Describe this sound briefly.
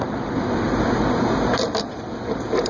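Scattered light clicks and knocks, about nine at irregular intervals, from a small spring-loaded indexing mechanism being handled and worked by hand close to the microphone, over a steady background noise.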